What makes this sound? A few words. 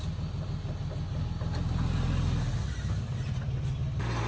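bulldozer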